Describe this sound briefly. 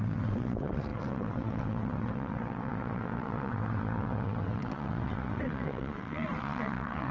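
Wind rushing and buffeting on the microphone of an electric scooter ridden at speed.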